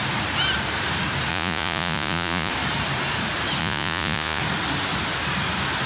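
Steady rush of water from a surf-simulator wave machine: a fast sheet of water pouring continuously up and over the padded ramp.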